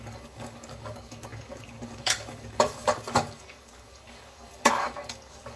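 A steel ladle stirring a simmering, bubbling mango launji in a nonstick frying pan. There is a soft steady bubbling, and the ladle knocks sharply against the pan several times between about two and five seconds in.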